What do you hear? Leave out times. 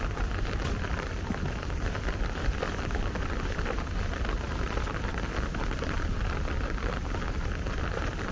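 Steady rain falling and pattering on wet paving, with a low steady rumble underneath.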